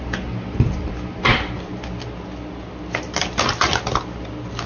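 Oracle cards being handled, with a sharp tap about one and a half seconds in, then a quick run of light clicks and flicks between about three and four seconds in.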